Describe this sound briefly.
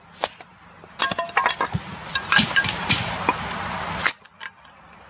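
Hatchet splitting a thin softwood board into kindling.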